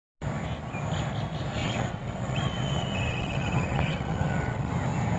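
Silence for the first half second, then open-field ambience: a steady high insect drone over a low rumble, with a bird's short trilled call about two and a half seconds in.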